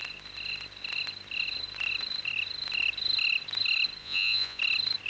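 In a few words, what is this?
cricket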